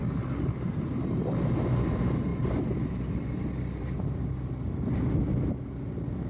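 A motorised two-wheeler's engine running steadily while riding along a road, with wind and road noise.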